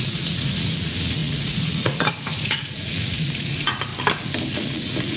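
Sliced onion rings sizzling in oil on a hot flat griddle, a steady high hiss, with a few sharp clicks about two to four seconds in.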